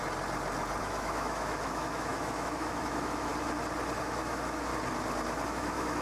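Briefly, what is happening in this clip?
Deutz-Fahr tractor's diesel engine running steadily while towing a vehicle on a strap.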